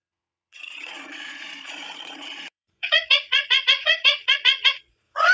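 Animal calls: a short noisy rasping stretch, then a quick run of short pitched calls about six a second, then louder, longer calls that rise and fall near the end.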